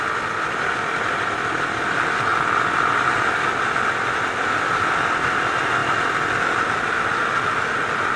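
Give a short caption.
Mash Cafe Racer 250cc motorcycle engine running steadily while cruising in fifth gear, heard from on board with road and wind noise.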